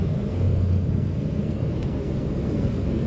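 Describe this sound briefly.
Wind buffeting an outdoor microphone: a steady, uneven low rumble with no distinct events.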